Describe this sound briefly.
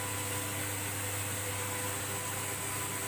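Puffed corn snack production machinery running steadily: a constant motor hum with a few steady whining tones and a high hiss.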